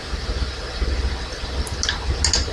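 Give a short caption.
Computer mouse clicking: about eight short, sharp clicks at uneven spacing, some in quick pairs, over a faint low hum.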